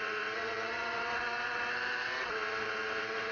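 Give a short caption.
Racing motorcycle engine heard onboard at high revs, with a steady rush of wind.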